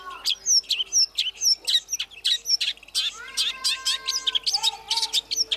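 Long-tailed shrike (cendet) singing a fast, unbroken run of sharp, high chirps, several a second, with a few short held whistles mixed in about two-thirds of the way through.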